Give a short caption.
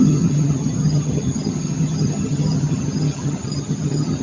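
Crickets chirping at night.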